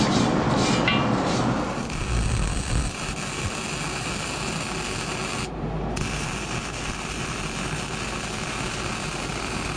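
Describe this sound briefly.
Wire-feed (MIG) welder arc hissing and crackling steadily as beads are run on steel square tubing. The welding noise grows louder.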